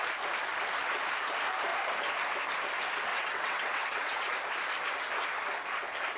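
Audience in a lecture hall applauding: many people clapping together, starting suddenly and easing off near the end.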